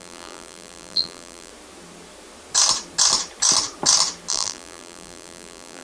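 Samsung Galaxy S3 camera shutter sound played five times in quick succession, about two a second, as Eraser Shot mode takes its burst of photos.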